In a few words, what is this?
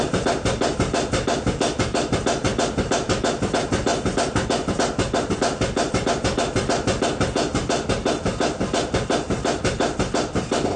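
hammer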